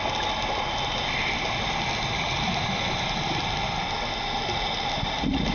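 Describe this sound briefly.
Scuba diver's regulator heard underwater.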